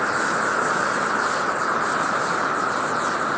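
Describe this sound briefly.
ELIOS FDF hand signal flare burning with a steady hiss whose pitch slowly sinks, broken by a few sharp pops.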